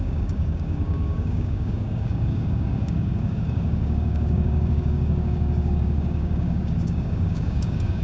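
Steady low rumble of a route bus's engine and tyres heard from inside the cabin as it runs downhill, with a few faint clicks or rattles.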